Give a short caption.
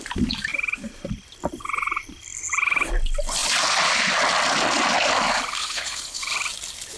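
Water pouring out of an upended rubber wader boot onto the ground.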